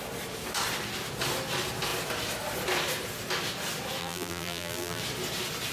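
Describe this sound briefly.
Whiteboard being wiped clean by hand: a run of irregular rubbing strokes across the board's surface.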